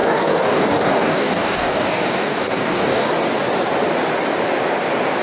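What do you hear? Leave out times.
Ocean surf breaking and washing up the beach: a steady rushing of waves that swells and eases.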